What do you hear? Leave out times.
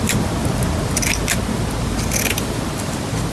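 Scissors snipping through a strip of rhinestone bling trim: a series of faint, short snips at uneven intervals.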